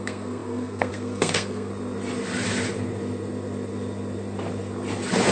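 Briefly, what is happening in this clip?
Industrial lockstitch sewing machine stitching satin fabric in a series of short runs, with a steady motor hum between them.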